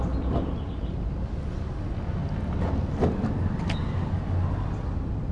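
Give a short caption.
A Doberman eating from a stainless steel bowl.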